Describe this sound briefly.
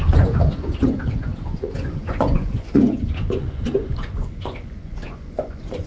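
Small waves lapping and splashing in irregular slaps, over a steady low wind rumble on the microphone.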